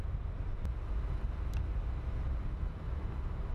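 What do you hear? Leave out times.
Jet airliner engine noise: a loud, steady rumble, heaviest in the low end.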